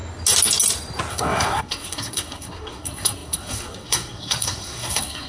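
Sharp metallic clatter about half a second in, then scattered light clicks and rattles: a heavy floor jack being slid into place under the car.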